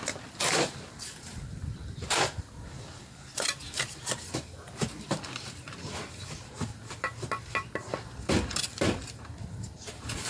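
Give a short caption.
Irregular clicks, taps and knocks of hand masonry work on a mortared stone foundation.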